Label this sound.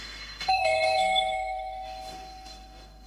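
doorbell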